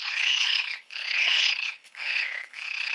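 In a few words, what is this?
frog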